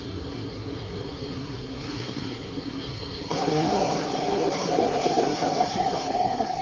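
A steady mechanical hum during an escalator ride, then, about three seconds in, an abrupt change to louder metro train noise on an elevated station platform: a steady electric whine over running rumble.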